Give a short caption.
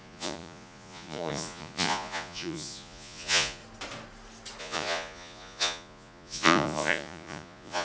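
Restaurant kitchen clatter: scattered clinks and knocks of plates, pans and cutlery over a steady low hum.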